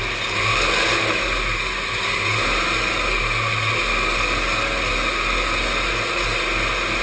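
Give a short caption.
Twelve-rotor Wankel rotary engine running on an engine dyno in a low-power test, held to about 2000 rpm because its carburettor cannot flow enough fuel for more.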